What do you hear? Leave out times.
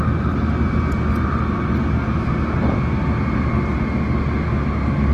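Hikari Shinkansen train running at speed, heard from inside the passenger cabin: a steady rumble with faint whining tones that fall slowly in pitch.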